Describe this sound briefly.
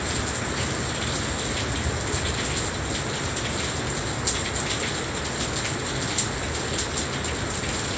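Heavy rain falling steadily: a dense, even hiss flecked with many sharp drop ticks.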